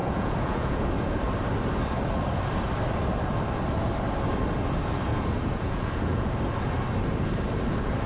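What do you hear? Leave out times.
Steady driving noise of a car on a rain-wet road: tyre and road rumble with a hiss of water, even throughout.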